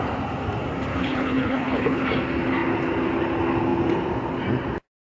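Steady rumble of city street traffic with a low engine hum, which cuts out for a moment near the end.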